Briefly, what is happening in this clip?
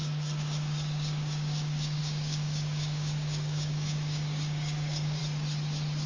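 A steady low hum.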